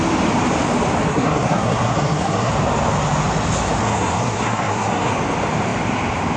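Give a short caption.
Steady highway traffic noise from many passing vehicles.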